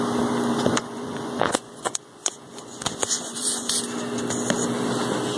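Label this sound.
hum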